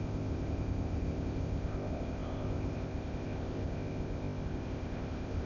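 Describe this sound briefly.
Steady low rumble of trains standing in a station shed, with a faint steady high-pitched whine over it and no change in level.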